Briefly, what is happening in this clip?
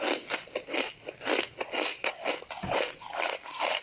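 Close-miked biting and chewing of freezer frost: a dense, continuous run of crisp crunches as a chunk of packed frost is bitten and crushed between the teeth.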